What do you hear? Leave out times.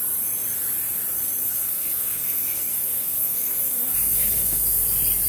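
Forest birds calling with short whistled phrases over a steady, high-pitched insect drone.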